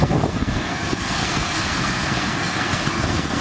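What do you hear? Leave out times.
Fendt 942 tractor's engine working under load while pulling a Massey Ferguson 2290 large square baler, with the baler's pickup and plunger running.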